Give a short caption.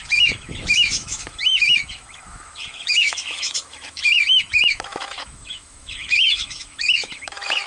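Cockatiel chirping: short, bright calls repeated in quick runs of several, with short pauses between the runs.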